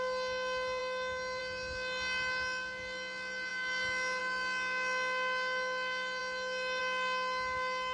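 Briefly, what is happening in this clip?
Public warning siren sounding one long, steady tone that does not rise or fall, signalling the time to break the Ramadan fast (iftar).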